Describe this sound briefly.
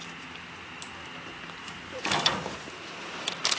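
A plastic zip tie being cinched tight around the insulated wire at a wooden fence post.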